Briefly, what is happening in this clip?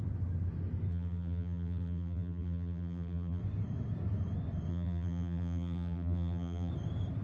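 Double-stack intermodal well cars of a BNSF freight train rolling past: a loud, steady, heavy rumble of steel wheels on rail.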